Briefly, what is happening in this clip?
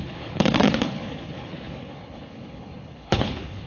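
Di Matteo Fireworks aerial shells going off.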